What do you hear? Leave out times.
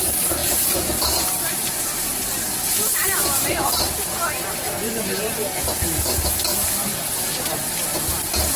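Fried rice being stir-fried in a large steel wok with a metal ladle: a steady sizzle.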